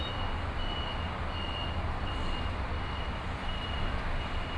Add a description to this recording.
in the Park, Environmental sounds, Birds singing, Traffic Sound, Aircraft flying through, Tourist, Clammy cloudy, Binaural recordings, Zoom H4n+ Soundman OKM II